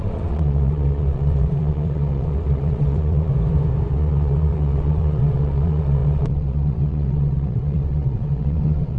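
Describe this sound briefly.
Motor vehicle engine running steadily, a low hum.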